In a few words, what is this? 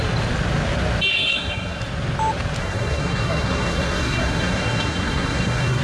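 car horn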